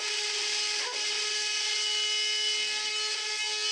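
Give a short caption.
Upright vacuum cleaner motor running with a steady high whine, its fan impeller blades broken and out of balance.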